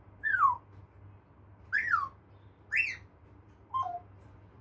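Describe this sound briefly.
African grey parrot whistling and calling in short separate notes, several of the whistles sliding down in pitch, mixed with sharp clicks.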